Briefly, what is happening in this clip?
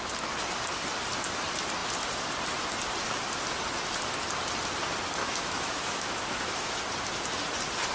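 Steady rain falling, with many separate drops ticking sharply through the even hiss.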